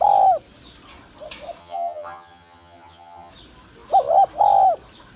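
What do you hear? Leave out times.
Female spotted dove cooing.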